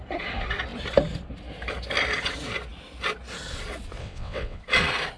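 Finned cylinder barrel of a Vladimirets T-25's air-cooled diesel scraping and rubbing against the piston and head studs as it is worked down by hand, with a few metal knocks.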